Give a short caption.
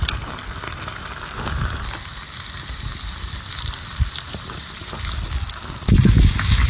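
Fish paste and eggplant frying in a tiny steel pan over a small wood fire: a steady high sizzle with scattered crackles.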